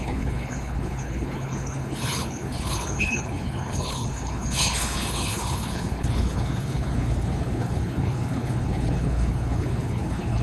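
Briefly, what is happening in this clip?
NJ Transit Arrow III electric multiple-unit train moving slowly past the platform: a steady low rumble and hum from its motors and wheels.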